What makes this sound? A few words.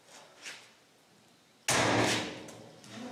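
metal clang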